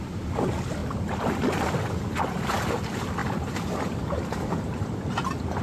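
Shallow muddy stream rushing and splashing around plant stems, with irregular gurgles and splashes over a steady wash.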